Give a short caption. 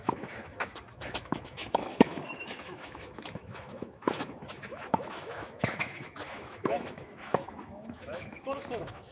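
Irregular sharp knocks of tennis balls off rackets and bouncing on the clay court, with players' footsteps and low voices in between.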